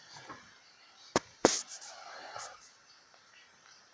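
Mostly quiet room tone, broken by two sharp clicks about one and a half seconds in, followed briefly by faint whispering.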